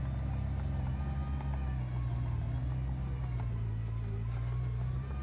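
Diesel engine of a piece of earthmoving equipment running steadily under power, a loud low engine note with only slight changes in pitch.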